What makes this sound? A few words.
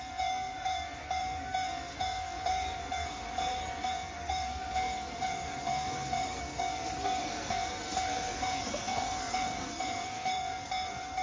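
crossing bell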